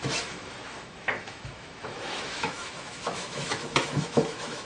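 Paintbrush working paint onto the plywood inside a box: quiet, soft scrubbing brush strokes, with a few light taps against the wood.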